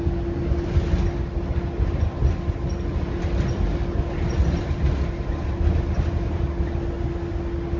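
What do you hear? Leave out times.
Optare Versa single-deck bus heard from inside while on the move: a steady low rumble of engine and road noise.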